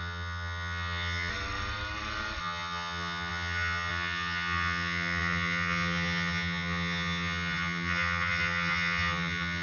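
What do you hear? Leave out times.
Kart engine heard onboard.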